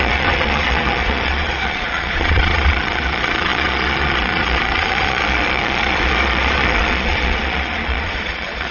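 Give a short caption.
Racing kart engine running at speed, heard through an onboard camera on the kart.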